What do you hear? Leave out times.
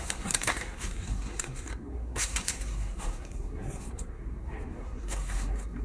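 Clear plastic Adaptaroll book-covering film crinkling and rustling as hands smooth and fold it flat on a table, with many irregular small crackles.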